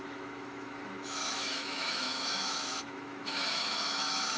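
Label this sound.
wood lathe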